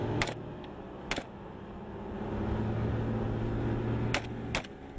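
Motorboat engine running, with four sharp cracks over it: two near the start about a second apart and two close together near the end.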